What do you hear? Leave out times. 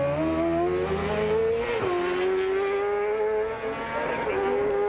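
Racing sidecar engines revving hard and changing gear as several outfits pass one after another, their pitch rising and falling over and over.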